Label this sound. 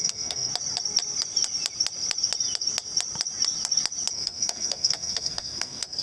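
hammer tapping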